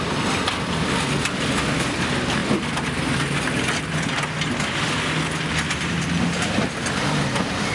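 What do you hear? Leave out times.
Off-road 4x4 engines running hard under load as the vehicles churn through mud and ruts.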